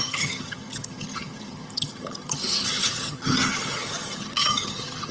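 A person chewing a mouthful of rice and fried egg mixed with hot chocolate, with wet mouth clicks. Two brief low 'mm' hums, one at the start and one about halfway through.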